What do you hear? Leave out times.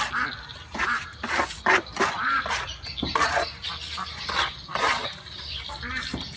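Steel hand trowels working wet cement mortar onto a wall: an irregular run of short scraping strokes, with sharper slaps and knocks where mortar is thrown on and the trowel taps the board.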